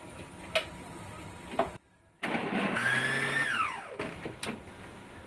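Electric mixer grinder running with its small chutney jar grinding raw mango and mint. It is switched off about four seconds in, and its motor whine falls away as it spins down. A few light clicks come before and after.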